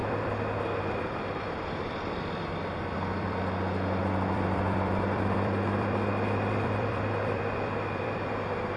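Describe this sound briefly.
Honda Gold Wing motorcycle engine running under way, with steady road and wind noise.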